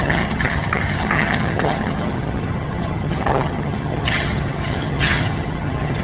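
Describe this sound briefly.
Ceremonial rifle drill.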